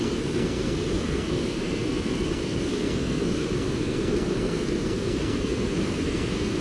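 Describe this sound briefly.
Waterfall: whitewater pouring over rocks, a steady loud rush of water noise, deepest in the low range.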